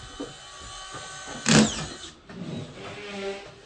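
A single loud, sharp knock about two seconds in, plywood stair blocks knocking together as they are shoved into place, over a faint steady hum.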